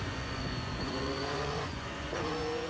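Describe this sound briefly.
Motorcycle engine under way. Its pitch climbs as it accelerates and drops back at each gear change, several times over, with wind rushing over the microphone.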